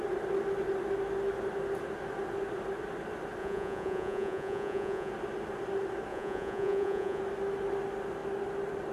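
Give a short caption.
Singapore MRT Circle Line train heard from inside the carriage while running: a steady rumble of wheels and running gear.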